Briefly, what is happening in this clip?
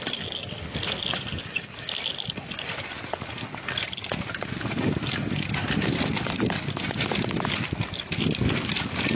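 Bicycle rattling and clinking as it rides over a rough, stony dirt track.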